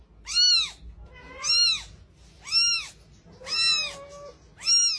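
A young kitten meowing five times, about once a second, each call a short high-pitched mew that rises and then falls in pitch.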